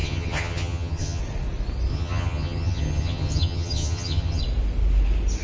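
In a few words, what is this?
bird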